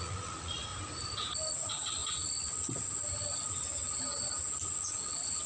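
Outdoor ambience of insects: a steady high-pitched buzz with short chirps repeating every half second or so, over a low rumble. A single sharp click comes about two and a half seconds in.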